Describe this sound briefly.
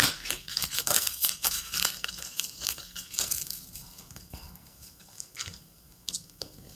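A deck of tarot cards being shuffled by hand.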